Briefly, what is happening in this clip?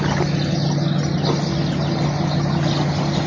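Motorboat engines out on the river, a steady low drone that holds an even pitch.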